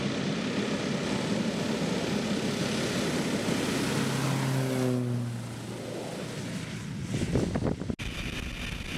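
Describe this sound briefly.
Air Tractor agricultural plane's engine and propeller at takeoff power on the takeoff roll.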